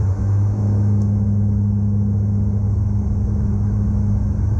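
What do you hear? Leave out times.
Cabin sound of a Bombardier Q400 turboprop at takeoff power.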